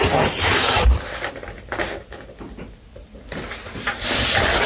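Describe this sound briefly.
Cardboard drink box being handled.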